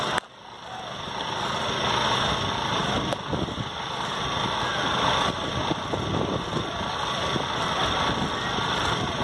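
Steady rushing background noise with a low rumble, dipping suddenly just after the start and then building back. A faint sharp knock comes about five and a half seconds in, as a cricket bat strikes the ball.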